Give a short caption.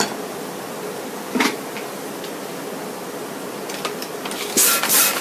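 Latex twisting balloon being handled and twisted by hand.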